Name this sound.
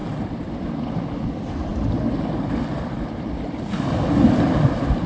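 sea waves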